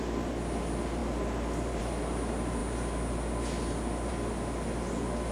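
Steady hum and rushing noise of a 10-car BART train standing at the station platform with its doors open.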